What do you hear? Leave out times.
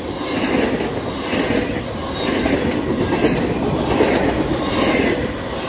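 Double-stack intermodal freight cars of a Norfolk Southern train rolling past close by.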